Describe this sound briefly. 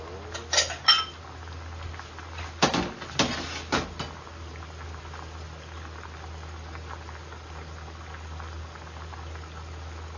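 A pot of pasta water at a rolling boil over a steady low hum.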